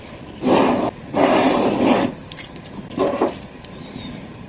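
Gloved hands handling a brass clock movement, lifting its plate and wheels off the posts: three short rough rustling, scraping noises, the longest about a second long.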